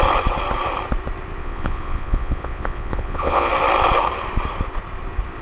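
A sleeping person snoring, heard over a phone line: two snores, one at the start and one about three seconds in, each lasting about a second. Constant low crackle and clicking from the line runs underneath.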